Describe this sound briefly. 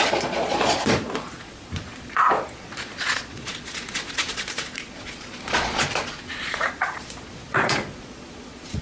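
A plastic surprise egg being handled and unpacked by hand: scattered clicks of the plastic shell.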